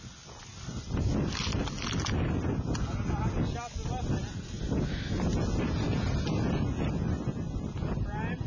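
Wind buffeting the microphone: a loud, uneven low rumble that sets in about a second in and continues, with faint voices behind it.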